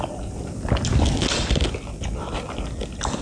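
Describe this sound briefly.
Close-miked mouth sounds of chewing aloo paratha.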